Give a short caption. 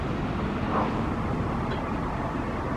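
Steady low hum of distant city traffic, with a faint steady drone underneath.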